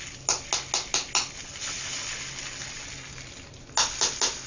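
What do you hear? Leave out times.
Diamond painting resin drills being poured and handled.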